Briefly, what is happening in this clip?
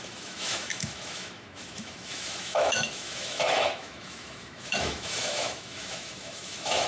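A metal fork scraping and clinking against a bowl in a few separate strokes.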